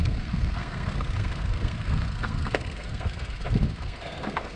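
Mountain bike rolling down a rocky trail: wind buffeting the microphone, tyres on loose ground and scattered sharp clicks and rattles from the bike. The noise eases off toward the end as the bike slows.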